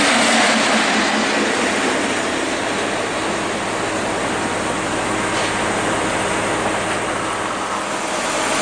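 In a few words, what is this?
train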